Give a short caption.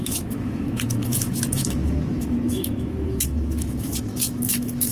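Cellophane wrappers on sticks of modelling clay crinkling and crackling as the sticks are handled and unwrapped, with scattered light taps of plastic on a wooden table.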